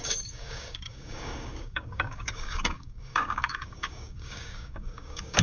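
Metal clinking and rattling of truck brake shoe hardware (springs and spring holders) being handled and fitted into place, with a sharper knock about two and a half seconds in and a louder one near the end.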